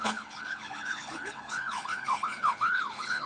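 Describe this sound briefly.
Several fire truck sirens at once, wailing up and down.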